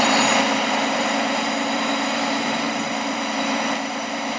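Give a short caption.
Ford F-550 bucket truck running with its PTO engaged, driving the hydraulic pump as the aerial boom lifts the bucket. It makes a steady hum with thin high whining tones over it, swelling louder and easing off several times.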